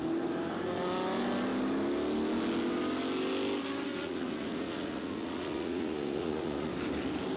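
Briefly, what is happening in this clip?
Historic 1960s–70s sports-prototype race cars at racing speed, one after another and at times overlapping. Their engines climb in pitch under full throttle and step down with each upshift as they pass and pull away.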